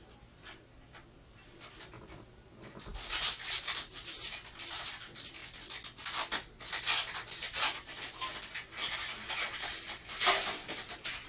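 Panini Illusions trading-card pack wrapper crinkling and crackling as it is ripped open. It comes in many irregular crackles that start about three seconds in and run until near the end, after a few light clicks of cards being handled.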